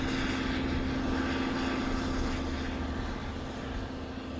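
EMD DM30AC diesel locomotives of a Long Island Rail Road train pulling out of the station: a steady engine drone with a constant hum, slowly fading in the last couple of seconds as the train moves away.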